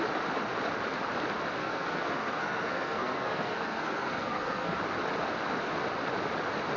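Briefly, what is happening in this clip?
Mountain river flowing, a steady rush of water without a break.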